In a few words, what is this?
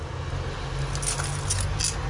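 jewellery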